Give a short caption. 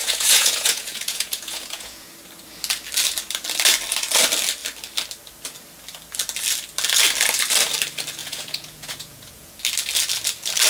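Foil wrappers of 2018-19 Panini Prizm basketball card packs crinkling and tearing as they are opened by hand.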